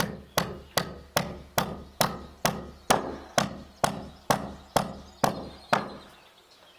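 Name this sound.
hammer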